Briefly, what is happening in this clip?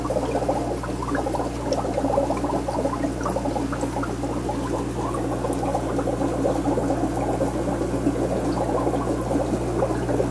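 Aquarium water bubbling and trickling from the tank's circulation, a steady dense crackle over a constant low electrical hum.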